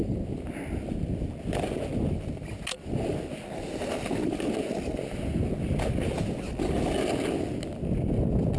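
Snowboard sliding and turning through soft snow, a rough scraping rush that swells and eases with each turn, mixed with wind on the microphone. A sharp click about three seconds in.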